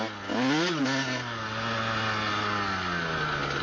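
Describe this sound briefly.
Honda CR125's single-cylinder two-stroke engine running under way, heard from the rider's helmet.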